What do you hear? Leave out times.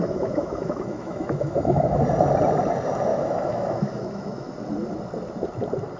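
Scuba diver breathing through a regulator underwater.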